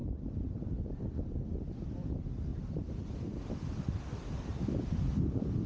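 Wind buffeting the microphone: a dense low rumble with no clear pitch, a little louder near the end.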